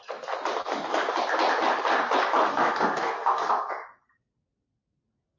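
Audience applauding, a dense patter of many hands clapping that stops abruptly about four seconds in.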